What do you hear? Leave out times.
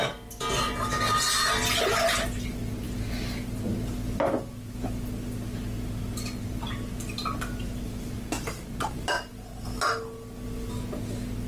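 Milk poured from a tall glass into a stainless-steel saucepan: a sharp knock of glass on the pan.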